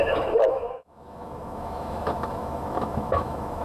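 A man's voice over a two-way radio giving crane directions, ending about a second in; after a brief drop to silence, a faint steady background hum with a few light clicks.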